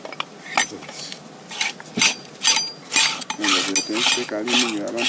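Metal clinks and short scraping sounds, repeating about every half second, as hand-pump cylinder parts and tools are handled and fitted together. Voices murmur in the background.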